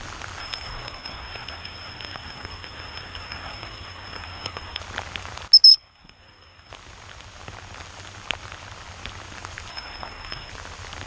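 Steady rain pattering, with scattered small drop ticks. About five and a half seconds in come two quick, sharp blasts on a high-pitched dog whistle, much louder than the rain.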